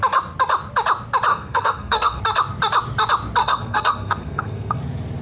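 Chukar partridge calling: a fast series of short notes, each sliding downward, about three a second, that stops about four and a half seconds in.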